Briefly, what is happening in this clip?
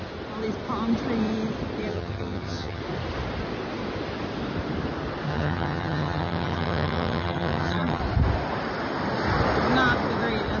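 Surf washing onto a sandy beach.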